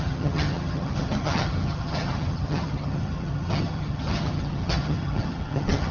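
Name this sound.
train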